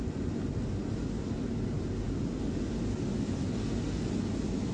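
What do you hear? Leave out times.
Steady road noise inside a moving car on a rain-soaked road: tyres on wet tarmac and the engine running.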